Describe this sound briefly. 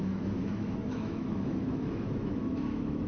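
Large 100-ton mining dump truck's diesel engine running with a loud, steady drone.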